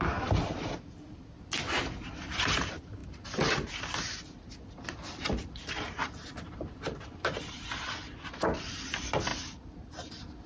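Pages of a sketchbook being turned and the book handled on a wooden desk: paper rustling with a few sharp knocks against the desk.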